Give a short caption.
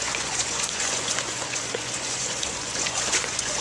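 Flock of brown pelicans jostling at plastic tubs of water at feeding time: water splashing and sloshing as bills plunge into the tubs, mixed with flapping wings and a constant patter of small clattering knocks.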